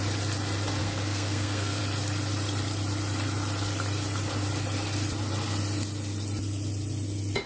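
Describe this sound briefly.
Battered onion rings deep-frying in hot oil in a stainless steel pot.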